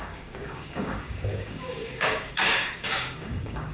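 Plastic drafting instruments handled and slid on a drawing board, with two short scrapes a little past halfway, the second louder.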